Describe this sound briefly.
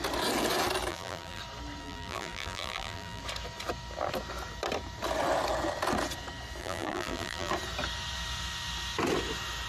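Plastic body shell of an ARRMA Fire Team RC truck being unfastened and lifted off by hand: a string of sharp clicks and knocks mixed with short bursts of plastic rattling and scraping.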